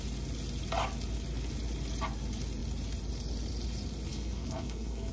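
Corn kernels sizzling as they sauté in oil in a skillet, with a few short scrapes of the stirring utensil against the pan.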